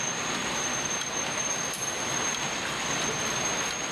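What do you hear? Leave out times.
Automatic rotary bottle washing machine running.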